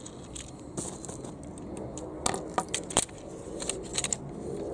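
Handling noise from a plastic toy tractor chassis being turned over in the hands: light rattles and a handful of sharp plastic clicks and taps, most of them between about two and a half and four and a half seconds in.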